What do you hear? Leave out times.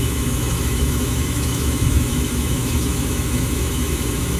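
Bathroom sink faucet left running in a thin stream, the water splashing steadily into the basin near the drain.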